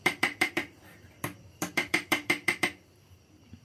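Steel spoon clinking against a glass bowl while scooping out powder: a quick run of about four taps, then after a short pause a run of about eight more, each with a brief ringing chink.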